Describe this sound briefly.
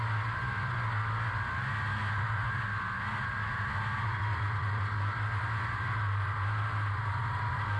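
360 sprint car's methanol-burning V8 engine running hard at racing speed, heard from the cockpit, steady with slight dips in level a few times through the laps.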